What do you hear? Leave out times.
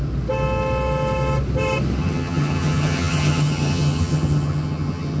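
Steady engine and road drone heard from inside a moving car at highway speed, with several swells of wind and tyre noise.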